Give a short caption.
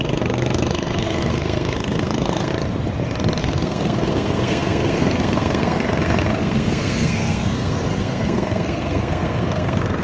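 A vehicle running steadily, heard from on board: constant engine and road noise while it rides onto the bridge.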